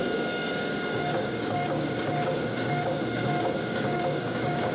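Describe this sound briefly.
Forging machinery running steadily.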